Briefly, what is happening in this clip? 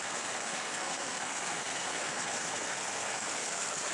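Small forest creek spilling over rocks in a little cascade.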